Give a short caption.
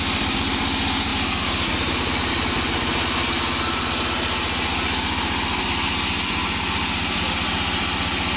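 Large vertical band saw running while it cuts teak logs.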